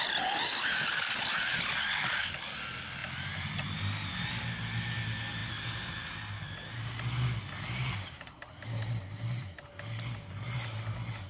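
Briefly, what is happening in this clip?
Traxxas Slash monster-truck conversion's brushless 2200kv motor on a Castle Mamba Monster 2 controller and 4S battery, whining up and down in pitch as the RC truck speeds up and slows while its tires dig through snow.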